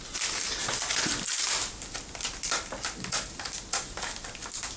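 Packaging wrap crinkling and rustling as a parcel is handled and unwrapped, with irregular small clicks and crackles.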